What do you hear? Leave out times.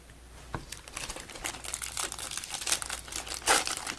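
Baseball card pack wrappers crinkling and tearing as they are ripped open by hand, in irregular crackly bursts.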